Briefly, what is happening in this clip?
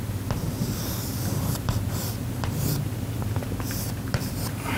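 Chalk on a chalkboard: faint scratching strokes and scattered sharp little taps as lines, a circle and a box are drawn, over a low steady hum.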